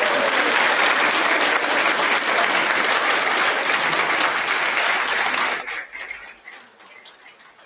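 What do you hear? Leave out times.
Audience applauding steadily in a hall.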